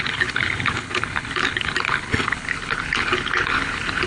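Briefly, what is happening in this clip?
Rain and splashing water: a dense hiss of pattering with many small ticks, like raindrops striking the camera.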